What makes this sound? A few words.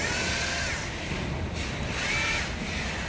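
power drill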